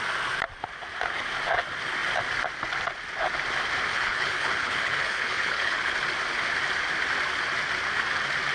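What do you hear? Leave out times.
Small waterfall splashing steadily over rock ledges into a shallow pool, a close, even rush of water.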